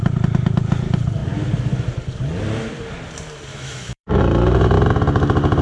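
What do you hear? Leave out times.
Dirt bike engine revving over rough ground, its pitch rising and falling as the throttle is worked.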